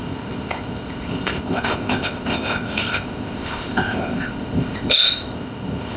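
Knife and fork cutting steak on a plate: repeated scraping and light clicks of metal cutlery against the plate, with one loud ringing clink about five seconds in.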